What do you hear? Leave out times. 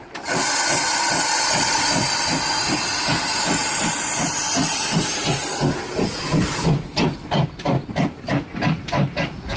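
Steam locomotive working, its exhaust beats coming in a steady rhythm that gradually quickens.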